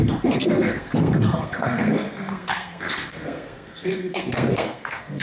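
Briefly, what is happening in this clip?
People talking, with many short sharp clicks of table tennis balls striking bats and tables.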